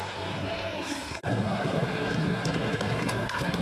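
Ballpark crowd noise from a baseball broadcast, which changes abruptly and gets louder about one and a half seconds in as one clip cuts to the next. Near the end comes a single sharp crack of a bat hitting the ball hard.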